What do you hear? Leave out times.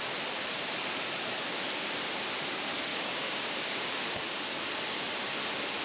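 Waterfall pouring, a steady loud rush of falling water with no breaks.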